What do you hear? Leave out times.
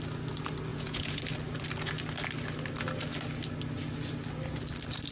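Foil trading-card pack wrapper crinkling and tearing.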